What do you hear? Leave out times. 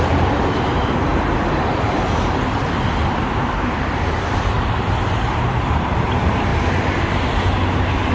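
Street traffic.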